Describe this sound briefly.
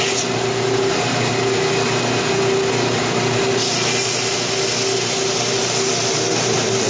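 Belt grinder running, grinding a knife handle's wooden scales, steel tang and pins down to shape against the belt. The motor keeps a steady hum and tone, and the grinding noise grows and eases several times as the work is pressed on and lifted off.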